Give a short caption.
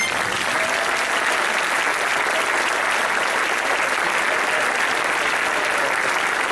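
Audience applauding.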